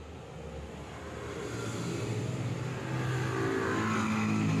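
Raider 150 motorcycle engine running with a freshly cleaned carburettor, growing steadily louder from about two seconds in.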